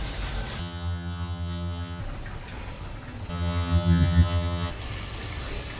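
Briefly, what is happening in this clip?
Hand woodworking on a wooden stool: scattered knocks and taps of a hammer driving a chisel and of hardwood pieces being fitted together.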